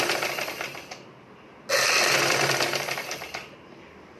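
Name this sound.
sewing machine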